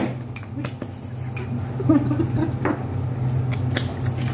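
Kitchen utensils and cookware clinking and knocking, about half a dozen separate clicks over a steady low hum.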